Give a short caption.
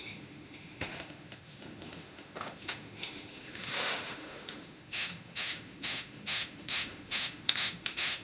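Aerosol spray-paint can sprayed in short hissing bursts.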